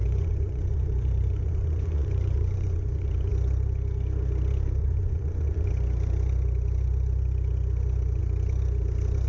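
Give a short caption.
Farmall H tractor's four-cylinder engine running steadily close to the microphone as the tractor is driven slowly.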